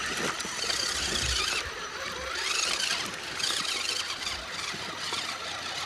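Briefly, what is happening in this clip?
Electric 1/10-scale RC crawler trucks whining from their motors and geartrains as they crawl over rocks and through shallow creek water, with scattered knocks and splashes.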